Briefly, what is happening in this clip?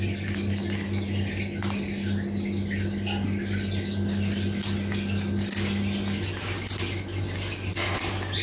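African grey parrot's beak crunching and tearing dry birch bark.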